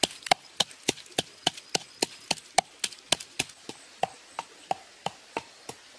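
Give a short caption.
A pestle pounding red chilies and salt in a mortar.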